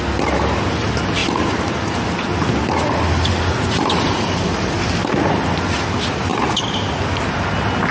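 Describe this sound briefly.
Tennis rally on a hard court.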